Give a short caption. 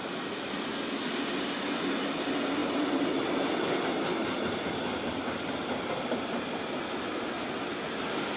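A class 186 electric locomotive hauling a long train of tank wagons approaches and passes.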